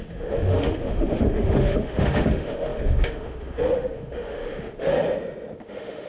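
Footsteps and rustling gear of a player on the move, with breathing heard at intervals.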